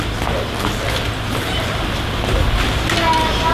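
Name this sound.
applause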